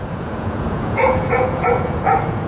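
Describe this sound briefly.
A dog barking: four short barks in quick succession.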